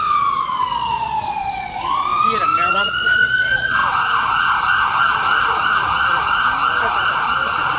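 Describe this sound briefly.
Ambulance siren: a slow wail that rises, falls and rises again.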